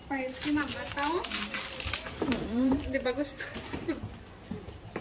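People talking in a small room while items are handled inside a cardboard box: rustling of packaging, and a sharp knock near the end.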